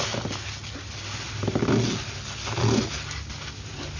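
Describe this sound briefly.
A soap-drenched sponge squeezed in gloved hands in a tub of suds: wet squelches and squirting lather.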